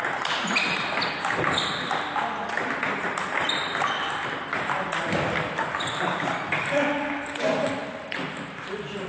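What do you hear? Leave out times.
Table tennis balls clicking off bats and tables in rallies, the irregular hits coming from more than one table, with people talking in the hall throughout.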